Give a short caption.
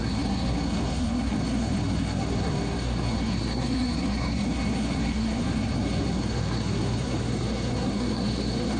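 Sharp ES-FB7145W front-loading washing machine in its spin cycle: a steady drum-and-motor hum with a thin high whine above it, even throughout.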